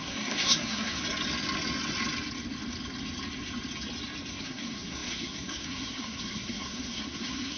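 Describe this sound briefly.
Fuel running steadily into a plastic jug as the electric fuel pump drains the tank.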